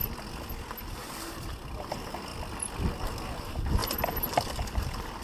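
Mountain bike descending a dirt singletrack: tyres rolling over the dirt and the bike rattling and knocking over bumps, thickest about three and a half to four and a half seconds in and again near the end. A steady low rumble, wind on the microphone from the riding speed, sits under it.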